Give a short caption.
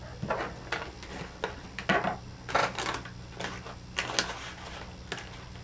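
Hard plastic RC axle carriers and small metal parts clicking and clattering as they are handled and set down on a tabletop, an irregular run of sharp knocks.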